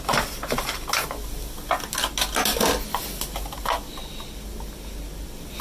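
Clear plastic blister pack and chopstick case handled by hand: a run of crackles and clicks over the first four seconds, then only faint handling.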